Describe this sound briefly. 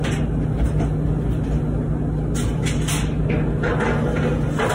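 A baking pan going into an oven.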